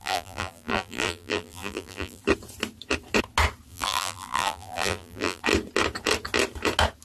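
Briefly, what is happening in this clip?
Dry block of eating chalk being bitten and chewed.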